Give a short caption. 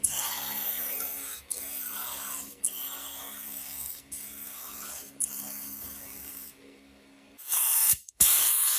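Compressed-air paint spray gun hissing as paint is sprayed.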